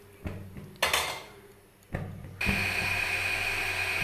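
Water poured from a steel cup into a steel pan of simmering dal, followed by a ladle knocking and scraping against the pan as it is stirred in. From about halfway a steady hiss with a faint high whistle sets in, then stops abruptly at the end.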